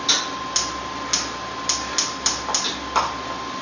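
Gas range burner igniter clicking, a sharp spark tick about every half second, as a burner is lit and set to low.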